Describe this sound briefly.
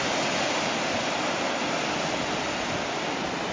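Storm surf breaking and churning into whitewater.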